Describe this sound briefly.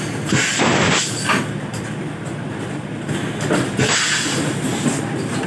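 PET bottle blow moulding machine cycling.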